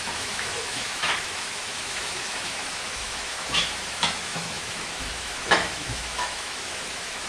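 Food frying in hot cooking oil: a steady sizzle, with a few sharp knocks, the loudest about five and a half seconds in.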